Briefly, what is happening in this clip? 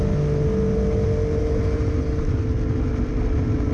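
Yamaha MT-09 three-cylinder engine through a Scorpion full-system exhaust, riding at steady revs. Its note steps up and down a few times with throttle and gear changes.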